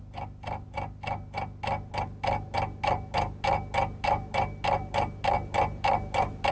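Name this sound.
ticking clock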